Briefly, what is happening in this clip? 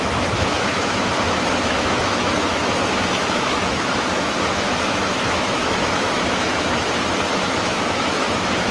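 Heavy rain falling steadily, a dense, even hiss that does not rise or fall.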